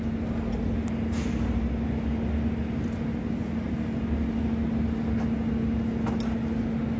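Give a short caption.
Steady mechanical hum over a low rumble from machinery running nearby.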